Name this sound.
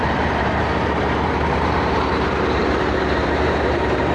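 truck engine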